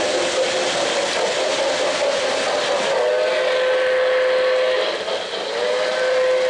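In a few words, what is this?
model train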